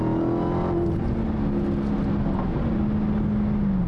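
Supercharged 6.2-litre V8 of a Dodge Hellcat Redeye heard from inside the cabin, revving up under acceleration. Its pitch climbs at the start, settles about a second in and drops off near the end as the throttle eases.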